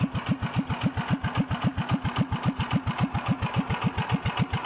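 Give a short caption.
Commuter TE390 three-wheeler's engine idling steadily, with a fast, even putter.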